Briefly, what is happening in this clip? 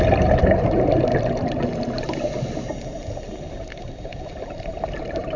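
Scuba diver breathing through a regulator underwater.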